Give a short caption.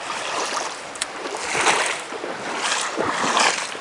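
Splashing steps of a person wading fast through shallow river water along a gravel bank, a string of uneven splashes.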